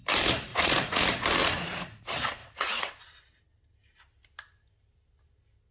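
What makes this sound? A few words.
impact wrench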